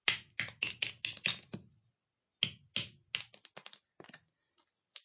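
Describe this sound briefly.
A small hammer knocking broken stone and mortar into a hole in a concrete floor: runs of sharp knocks and crunching rubble.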